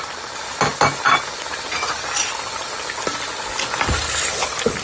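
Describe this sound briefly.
Chicken, tomatoes and spices sizzling and bubbling in a metal pot as a curry base cooks down, while a wooden spoon stirs and knocks against the pot.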